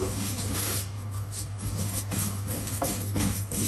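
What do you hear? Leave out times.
Wire whisk stirring thick cake batter by hand in a stainless steel mixing bowl: continuous scraping and swishing, with a few light clinks of the whisk against the bowl.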